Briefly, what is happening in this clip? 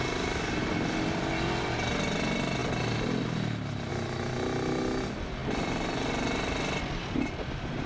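Yamaha RX-King two-stroke motorcycle running on the move, heard from the rider's seat, its revs rising and falling as it rides through traffic.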